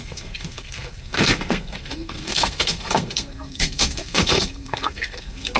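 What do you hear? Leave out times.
Chickens clucking.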